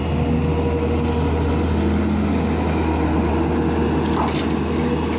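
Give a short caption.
SANY 210 excavator's diesel engine running steadily as it works, with the bucket digging and dumping soil.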